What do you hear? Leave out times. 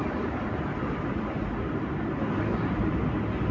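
Steady tyre and engine noise inside a car's cabin while it cruises at motorway speed, with a low, even drone.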